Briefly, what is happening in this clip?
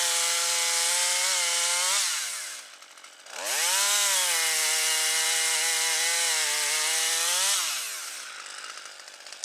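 Husqvarna T540 XP top-handle chainsaw idling.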